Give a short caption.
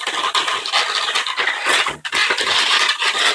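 Inflated latex twisting balloons rubbing and squeaking against each other and against the hands as they are twisted and tied together, in irregular scratchy bursts with a few sharper squeaks.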